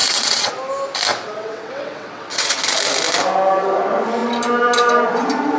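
Stick (arc) welding crackle as iron scrollwork is tack-welded: three short bursts, the first at the start, a very brief one about a second in, and a longer one around the middle. Sustained layered tones run underneath.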